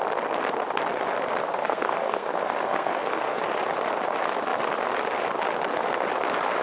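Steady rushing noise of a car driving on a wet road in the rain, picked up outside on the roof: air rushing past the camera and tyres hissing through water, with faint scattered ticks.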